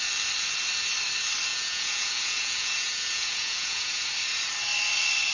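Rozia HB6001 rechargeable epilator-shaver's small electric motor running steadily with a high-pitched whine as its cutter head is moved over forearm hair. It cuts off abruptly near the end as the unit is switched off.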